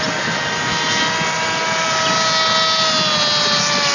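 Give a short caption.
Brushless out-runner electric motor and 10-inch propeller of a radio-controlled model plane in flight, heard as a faint, steady whine.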